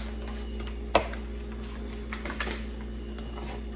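Scattered light clicks and taps of small objects being handled, with one sharper knock about half a second in, over a steady electrical hum.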